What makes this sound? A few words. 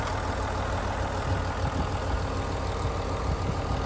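excavator engine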